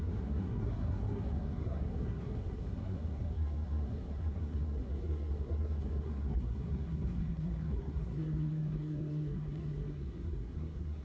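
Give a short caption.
Cabin noise of a Boeing 737-800 on its landing rollout: a loud low rumble from the wheels on the runway, with the CFM56 engines' tones sliding slowly downward as they spool down. The noise eases off as the jet slows.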